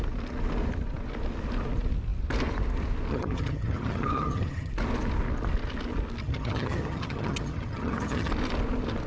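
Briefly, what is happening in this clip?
Orbea Rise e-mountain bike riding fast down a dirt and gravel trail: steady rumble of tyres and wind on the microphone, with frequent knocks and rattles as the bike goes over bumps.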